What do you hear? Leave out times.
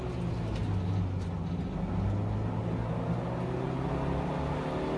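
Suzuki Swift Sport ZC33S's 1.4-litre turbocharged four-cylinder engine being driven hard, revving up and down through the gears.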